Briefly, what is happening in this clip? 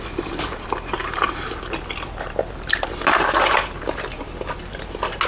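A man chewing a mouthful of a breakfast chopped cheese sandwich on a soft potato roll, close to the microphone. The chewing is faint and wet, with scattered louder smacks and clicks.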